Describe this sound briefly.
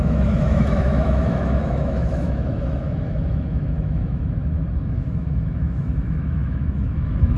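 Steady low rumble of road vehicles.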